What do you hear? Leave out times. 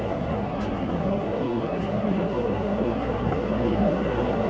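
Steady rumbling, vehicle-like noise that slowly grows louder, with a few faint clicks.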